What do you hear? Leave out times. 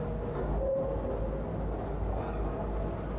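Heavy demolition excavators' diesel engines running steadily at a concrete demolition site.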